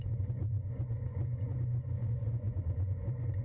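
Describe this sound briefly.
Loud steady low rumble of wind and road vibration picked up by a handlebar-mounted action camera on a moving bicycle.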